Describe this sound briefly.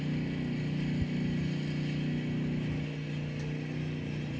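Vehicle engine idling steadily, a low even hum.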